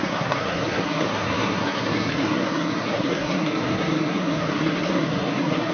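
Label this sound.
truck engine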